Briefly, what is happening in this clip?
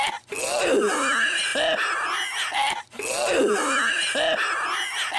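A man's hoarse, drawn-out hacking smoker's cough, rasping and strained.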